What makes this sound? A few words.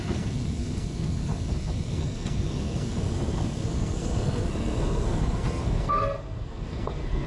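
steam locomotive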